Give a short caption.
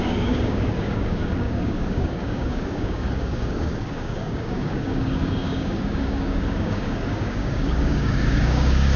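Night city street ambience: a steady low traffic rumble.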